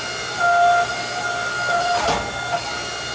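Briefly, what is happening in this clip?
Power hammer running with a steady hum, its dies striking hot H13 tool steel in irregular blows as the billet is planished and drawn out.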